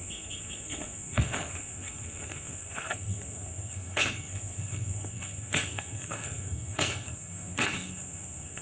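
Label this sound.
chopping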